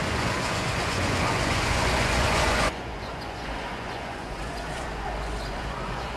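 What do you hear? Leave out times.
Village street traffic: a small light truck's engine running as it drives past over the road.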